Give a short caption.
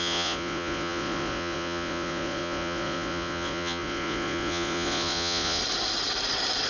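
Wood lathe running steadily with a yew blank spinning between centres.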